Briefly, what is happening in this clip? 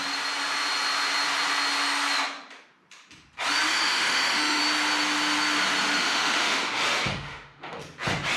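Cordless drill driving a screw up into a plaster ceiling to probe for a joist.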